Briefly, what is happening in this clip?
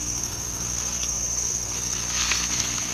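Steady high-pitched chorus of night crickets over a low steady hum.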